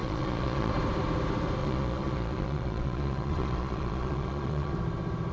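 Sailboat's engine running steadily under way while motor sailing, at about 2,300 rpm, a constant drone with a steady hiss over it.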